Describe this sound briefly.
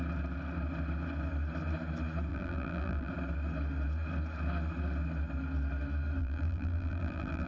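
Electric motors and propellers of a six-rotor hexacopter drone in flight, heard from a camera mounted on the craft: a loud, steady buzz of several tones over a deep rumble.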